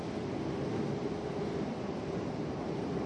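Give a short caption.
Toei Asakusa Line 5300 series subway car running, heard from inside the passenger cabin.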